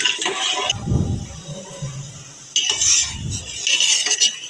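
A metal spoon stirring milk in an aluminium pot, scraping and clinking against the pot's side and bottom in several short bursts.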